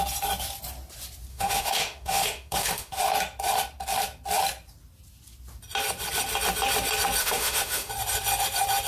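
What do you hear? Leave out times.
Hand wire brush scrubbing the steel back plate of a Land Rover Defender's transmission handbrake, cleaning the contact points where the shoes bear. Steady scrubbing.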